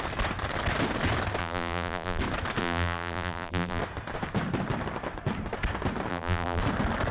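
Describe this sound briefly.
Fireworks display.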